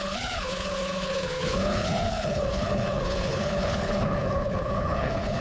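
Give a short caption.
Motors and propellers of a five-inch iFlight Nazgul Evoque F5X FPV quadcopter, heard from its onboard camera.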